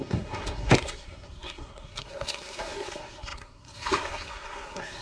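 Scattered knocks and thumps on a fiberglass bass boat as someone moves about the deck and handles gear: several sharp ones in the first second and another knock with a rustle about four seconds in.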